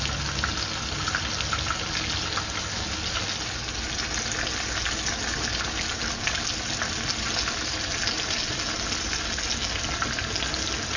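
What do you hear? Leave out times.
Whole sea bream shallow-frying in hot oil in a pan.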